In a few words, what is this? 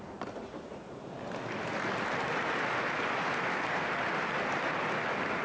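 crowd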